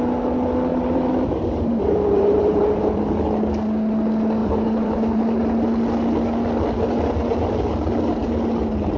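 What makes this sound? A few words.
car engine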